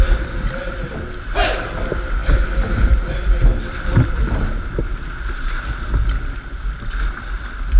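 A kayak running small class one to two rapids, heard from a camera on its deck: a steady rush of whitewater with paddle strokes splashing now and then, and low wind buffeting on the microphone.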